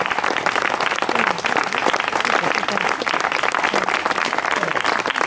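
Audience applauding, many hands clapping in a steady, unbroken spatter.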